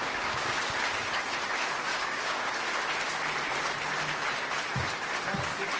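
Audience of a few dozen people applauding steadily.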